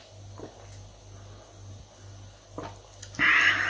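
A person drinking juice from a glass: faint swallowing clicks over a low steady hum, then a loud breathy exhale near the end as the glass comes away from the mouth.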